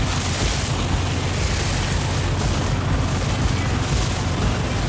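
A boat's engine droning steadily under a loud rush of wind and water noise on the microphone as the boat moves across open sea, with a brief gust-like swell in the hiss about a second in.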